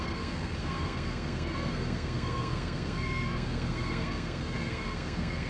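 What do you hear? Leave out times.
Heavy equipment engines running steadily under load.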